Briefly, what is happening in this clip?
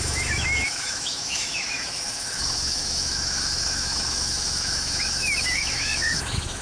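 Forest ambience: birds chirping and calling throughout over a steady high insect buzz, with a low hum underneath.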